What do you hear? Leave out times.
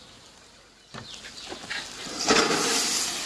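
Oyster mushrooms sizzling in oil in a hot wok, with a wooden spatula clicking and scraping against the pan as the food is stirred and tipped out.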